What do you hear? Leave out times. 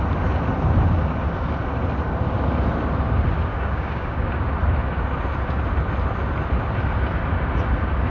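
Steady low rumble of a moving car, heard from inside the cabin while it drives along a highway.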